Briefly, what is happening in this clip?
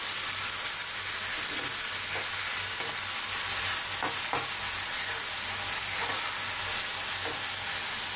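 Chopped tomatoes sizzling in hot oil with onion masala in a steel kadhai, stirred with a steel spatula scraping the pan.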